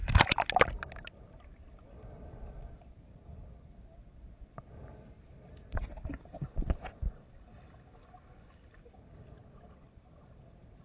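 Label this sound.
water splashing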